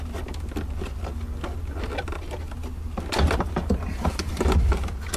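Plastic clicks and knocks as the wiring-harness connectors are unclipped from the back of a 1992–95 Honda Civic gauge cluster and the cluster is handled free, with two louder knocks a little past halfway.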